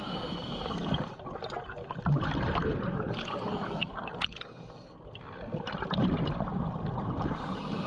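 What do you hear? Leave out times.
Water gurgling and sloshing, swelling and fading in uneven surges.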